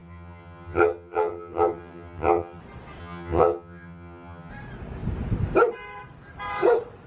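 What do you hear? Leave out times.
A dog barking: single sharp barks at uneven intervals, about eight in all.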